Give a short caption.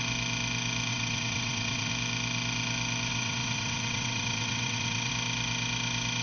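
Vacuum pump running steadily as it pumps the air out of a sealed chamber, a constant mechanical drone with a strong low hum.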